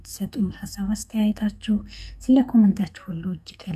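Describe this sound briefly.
Speech only: a voice talking steadily, with no other sound standing out.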